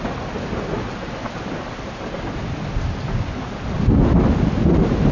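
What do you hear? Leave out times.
Thunder rumbling over steady rain.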